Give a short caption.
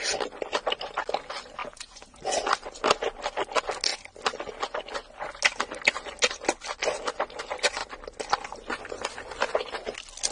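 Close-up eating sounds of black bean sauce noodles being slurped and chewed.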